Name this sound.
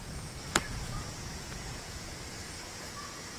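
knife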